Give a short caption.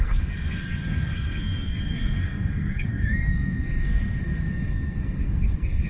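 Steady low rumble of open-air noise with the faint whine of a distant electric RC airplane's brushless motor.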